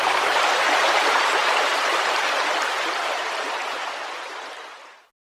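River water running, a steady even rush that fades out gradually over about five seconds.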